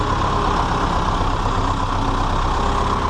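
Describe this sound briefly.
Massey Ferguson 168 tractor's four-cylinder Perkins diesel running steadily, heard from the driver's seat while the tractor is driven.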